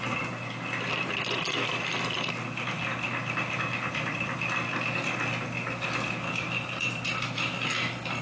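Long bar spoon stirring ice cubes in a glass mixing glass, a steady rapid clinking and rattling of ice against glass as a cocktail is stirred to chill it. There is a louder clink about seven and a half seconds in.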